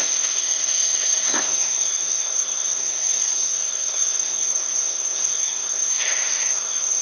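Steady, high-pitched drone of insects from the riverside forest. It holds at an even level throughout, with a few faint brief sounds over it.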